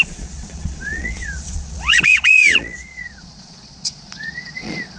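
Wigeon whistles: short, high whistles that rise and fall, several overlapping in two loud bursts at the start and about two seconds in, with softer single whistles between them and near the end.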